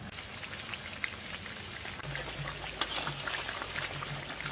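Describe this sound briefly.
Plastic wrap being handled and crinkled.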